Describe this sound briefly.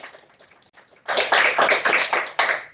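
Audience applauding.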